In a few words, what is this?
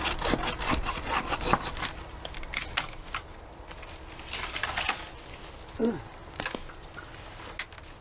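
hand saw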